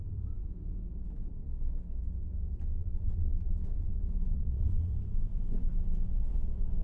Le Trait, France - Bus transportation
A bus transportation from Caudebec to Le Trait.